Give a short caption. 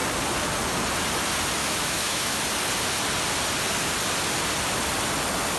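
Electric arc welding.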